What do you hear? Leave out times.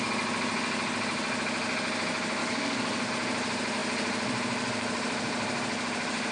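Apple grading machine running with a steady mechanical hum from its drive motor and moving belts and rollers.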